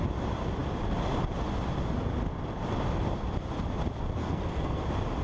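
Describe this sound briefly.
Wind rushing over the microphone of a rider-mounted camera at road speed on a Can-Am Spyder RS-S three-wheeled motorcycle, mixed with the steady running of its V-twin engine. The sound stays loud and even, with no shifts or revving.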